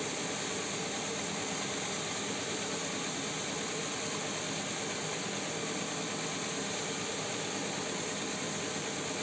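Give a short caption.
Band sawmill running steadily as its blade saws through a mahogany log, a loud, unchanging mechanical noise.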